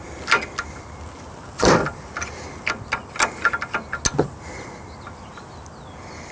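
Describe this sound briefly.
Metal wrenches clicking and clinking against the hydraulic hose fittings while a loader hose is loosened and disconnected: scattered single clicks.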